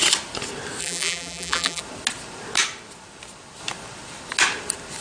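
Plastic back cover of a Samsung Galaxy Nexus phone being pressed back on, its clips snapping into place as a series of sharp clicks at irregular intervals.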